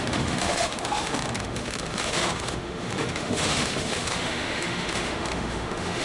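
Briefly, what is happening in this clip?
Thin, crisp traditional Korean crackers clattering and rustling against each other as they are scooped by gloved hands into plastic bags, mixed with the crinkle of the plastic bags. The sound is a dense, irregular crackle of many small sharp clicks.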